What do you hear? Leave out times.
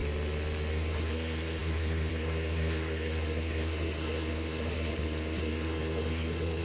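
Paramotor engine and propeller running loud and steady in flight.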